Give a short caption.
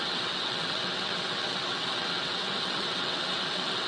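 Soldering fume extractor fan running: a steady, even hiss with a faint steady hum underneath.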